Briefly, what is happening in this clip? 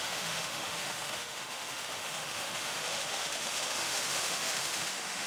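Fountain jets spraying and splashing down into the basin.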